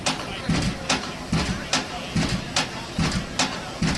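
Piling rig driving a pile, heavy blows repeating steadily at about two and a half a second.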